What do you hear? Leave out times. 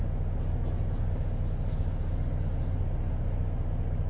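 Steady low rumble of a vehicle's idling engine heard from inside the cab.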